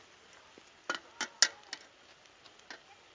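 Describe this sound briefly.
Campfire wood crackling: a scatter of sharp, irregular pops.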